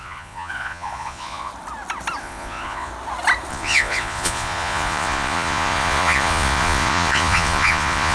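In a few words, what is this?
turkey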